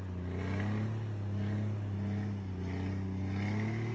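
Scania truck's diesel engine held at high revs during a burnout, its rear drive tyres spinning on the pavement. The engine note is loud and steady, wavering slightly in pitch.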